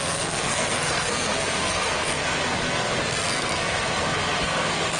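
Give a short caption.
Steady rush of a shallow creek flowing over rocky riffles.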